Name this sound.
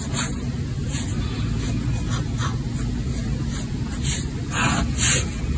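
marker pen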